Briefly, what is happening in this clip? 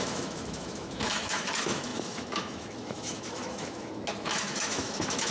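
Footsteps crunching through packed snow.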